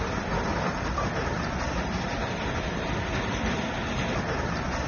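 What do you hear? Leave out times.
Steady rushing noise of floodwater in a flooded room, with no let-up.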